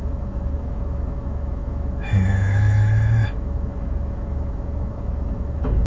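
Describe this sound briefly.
Steady low hum of a stopped car idling.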